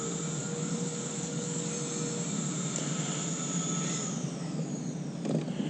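Electric trolling motor on a bass boat running with a steady whine made of several thin tones; about four seconds in, the highest tone slides down in pitch as the motor slows.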